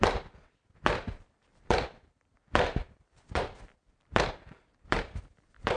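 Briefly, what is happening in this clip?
Boxing gloves punching the dense foam-filled ball of an Everlast Hyperflex Strike reflex bag.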